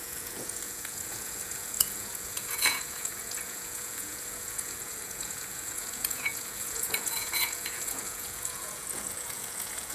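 Minced mutton sizzling in hot oil as it is added to a pan of fried onion and tomato masala and stirred, with a steady frying hiss. A spatula knocks and scrapes against the pan a few times.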